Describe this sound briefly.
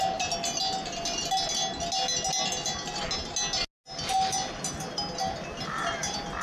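Bells on grazing cattle clinking and ringing irregularly.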